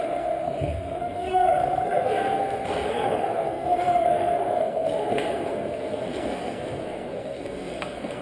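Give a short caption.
Ice hockey game in an echoing indoor rink.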